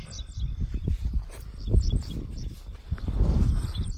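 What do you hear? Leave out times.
Wind buffeting a phone's microphone in uneven gusts, with some rustling from the phone being handled.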